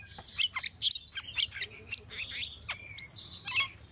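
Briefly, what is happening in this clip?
Asian glossy starling (Aplonis panayensis) singing.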